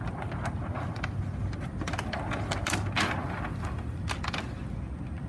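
Thin clear Mylar plastic sheet crinkling and crackling as it is unrolled and smoothed over a cooler lid, with the sharpest crackles about one and a half to two and a half seconds in. A steady low rumble runs underneath.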